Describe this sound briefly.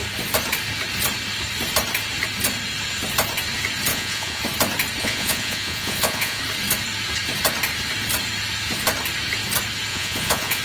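Automatic eye-drop bottle filling and capping machine running.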